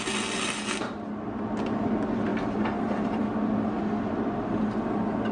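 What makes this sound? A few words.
welder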